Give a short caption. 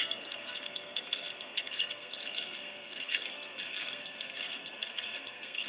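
Failing IBM SCSI hard drive running with its top cover off, making an irregular clicking and rattling over a steady whine.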